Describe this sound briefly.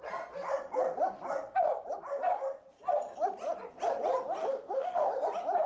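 Several dogs barking at once: a dense run of short, overlapping barks with hardly a pause.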